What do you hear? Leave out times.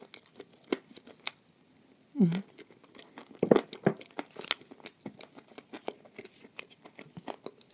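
Close-miked chewing of a mouthful of white chalk paste, with many irregular crunches and wet mouth clicks.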